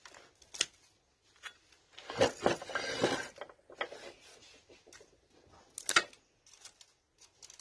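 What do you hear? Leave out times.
Irregular snips, clicks and scrapes of a hand tool cutting and prying old copper winding wire out of the steel stator of a 3 hp swimming pool pump motor.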